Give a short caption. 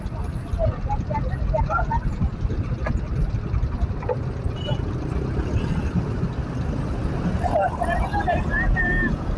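Low rumble of idling engines in stopped city traffic, with scattered voices of people nearby.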